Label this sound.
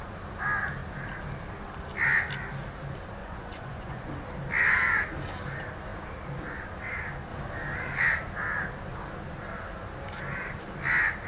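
crow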